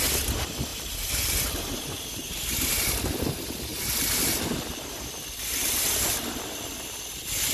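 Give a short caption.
1974 Chevy C30 one-ton wrecker's engine running.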